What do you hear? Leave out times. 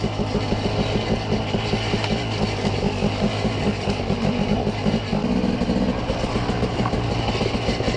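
Dirt bike engine under load as the bike is ridden up a wooded trail, heard from the rider's helmet camera, the revs rising and falling with the throttle.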